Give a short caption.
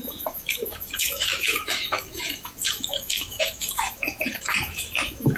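Close-up wet chewing and mouth smacking of a person eating, with soft squelches of fingers mixing rice on a plate.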